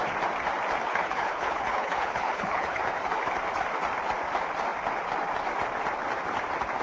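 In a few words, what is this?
applause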